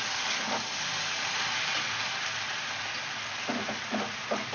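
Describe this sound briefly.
Food sizzling steadily in a large aluminium kadai as a metal spatula stirs and scrapes it.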